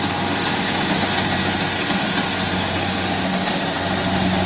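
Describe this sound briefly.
Kubota rice combine harvester running steadily under load as it cuts through standing rice, its engine drone mixed with the mechanical rattle of the cutter and threshing works. It grows a little louder as the machine comes closer.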